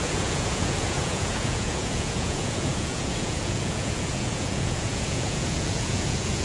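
Steady rush of a waterfall and of white water cascading over boulders, an even noise with no breaks.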